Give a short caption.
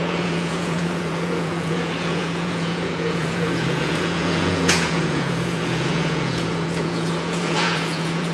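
Construction site noise: a steady machine hum under a general din, with scattered knocks and hammer-like bangs.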